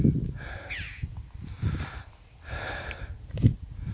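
Soft breathing close to the microphone, about three breaths or sniffs a second apart, over a low rumble of wind on the microphone.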